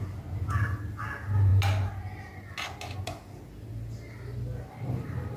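A few faint clicks of a metal spoon against a steel pressure cooker as ghee is spooned onto cooked rice, over a low hum.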